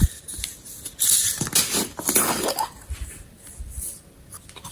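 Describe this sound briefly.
Small plastic pots and bottles are opened, with lids clicking, and sprinkles and sequins are shaken out of them onto slime in a plastic tray. The result is a string of irregular clicks, rattles and rustles.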